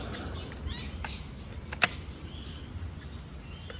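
Birds chirping in the background, with one sharp click a little over one and a half seconds in.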